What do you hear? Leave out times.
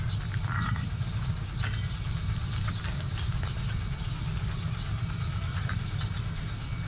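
Scattered light clicks and knocks of stones and vines being handled in a rocky hole, over a steady low rumble of wind on the microphone.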